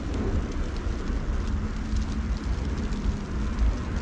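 Outdoor snowfall ambience: wind rumbling low and unevenly on the microphone over a steady hiss, with faint scattered ticks.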